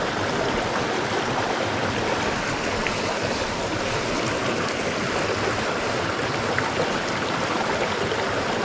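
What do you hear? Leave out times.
Small creek flowing over rock, a fast run spilling into a pool: a steady, even rush of water.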